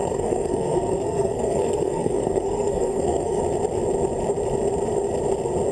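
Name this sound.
wind noise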